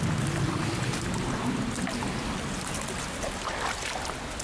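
Small, shallow mountain stream running steadily close by, with a few short clicks.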